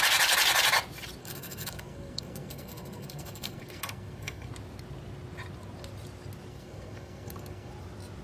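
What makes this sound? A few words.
sandpaper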